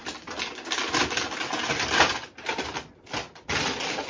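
Cardboard and plastic packaging rustling and clattering in quick irregular clicks as a boxed avionics unit is handled and packed back into its box, with a brief lull about three seconds in.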